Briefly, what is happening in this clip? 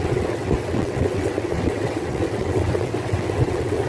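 Steady low mechanical hum running throughout, with small scattered clicks and rustles of fingers picking fried fish off its bones on a stainless steel plate.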